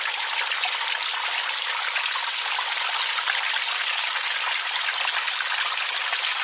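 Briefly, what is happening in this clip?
Water trickling and dripping in many thin streams off a mossy overhang and splashing onto rocks below: a steady, dense patter.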